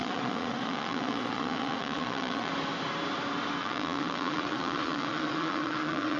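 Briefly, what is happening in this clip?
Helicopter's turbine engine running on the ground.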